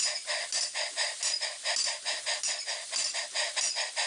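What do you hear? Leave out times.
Jensen 20G live-steam model engine running, with a steady steam hiss under an evenly repeating sharp metallic tapping from the belt-driven DIY model steam hammer.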